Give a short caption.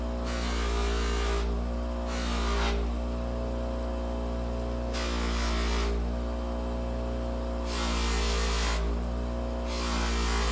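Ryobi bench grinder running steadily with a motor hum while a small steel Coleman lantern pump cap is pressed against its polishing wheel.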